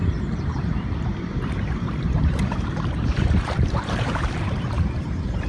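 Wind buffeting the microphone over splashing water, with a louder stretch of splashing and a sharp knock about three and a half seconds in.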